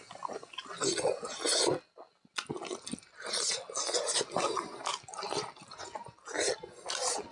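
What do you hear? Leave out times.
A man chewing mouthfuls of rice and meat curry with his mouth open, close to the microphone: wet smacking and crunching in irregular bursts with short pauses.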